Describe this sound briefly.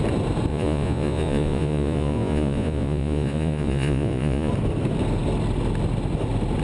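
Motorcycle cruising at steady road speed: the engine's constant drone mixed with the rush of wind on the microphone.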